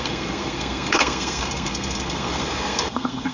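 Light clicks from a small object being fiddled with in the hands, with one sharper click about a second in, over steady room tone. Near the end it drops to a quieter stretch of faint ticking.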